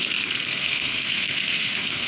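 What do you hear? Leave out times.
Freezing rain falling on an eagle nest: a steady hiss with many small, irregular ticks of ice striking.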